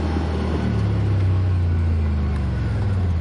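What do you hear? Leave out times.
Side-by-side UTV engine running under way.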